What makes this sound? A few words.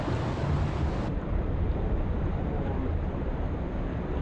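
river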